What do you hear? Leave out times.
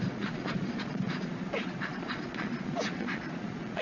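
A man's hard, rapid breathing from exertion during a heavy dumbbell workout.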